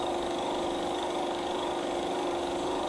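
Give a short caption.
A steady, unchanging mechanical drone with constant hum tones and hiss.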